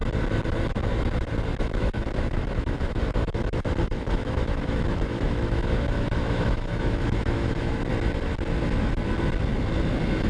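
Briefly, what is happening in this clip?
All-stock Honda TMX 125's single-cylinder four-stroke engine pulling at road speed.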